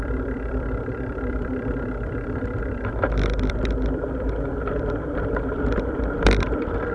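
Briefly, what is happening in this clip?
Riding noise from a bicycle on the move: a steady rumble and hum, with scattered short clicks and knocks.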